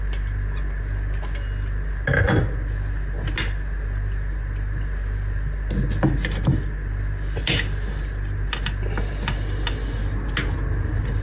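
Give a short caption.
Sharp clinks and taps of glassware and a knife and fork on a glass plate as steak is cut.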